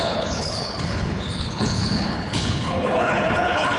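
Indoor basketball game in a reverberant gym: a ball dribbling on the hardwood court, sneakers squeaking, and players' indistinct shouts.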